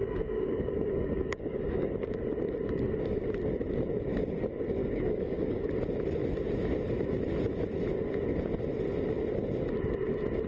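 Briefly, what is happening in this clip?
Wind buffeting the microphone of a Garmin VIRB action camera on a bicycle descending at 30 to 40 km/h: a steady, loud, low rushing noise.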